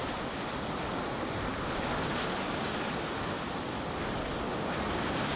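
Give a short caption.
Class IV whitewater rapids rushing loudly and steadily around a whitewater kayak, heard close up from a helmet-mounted camera as the boat runs through breaking waves.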